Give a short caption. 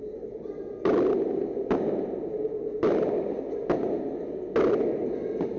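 Padel rally.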